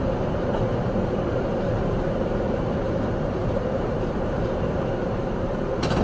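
Steady road and engine noise of a car at highway speed, heard inside the cabin, with a faint steady hum. Near the end the noise swells and loud sharp knocks begin as the car starts to crash.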